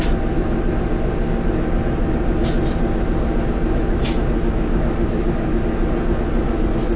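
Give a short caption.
Diesel train engine idling while the train stands still: a steady drone with a constant hum, with scattered sharp clicks over it.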